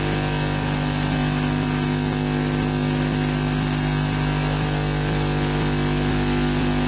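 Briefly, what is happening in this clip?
Steady electrical hum with a thin high whine over faint hiss, from the nest webcam's audio line, unchanging throughout; no bird calls are heard.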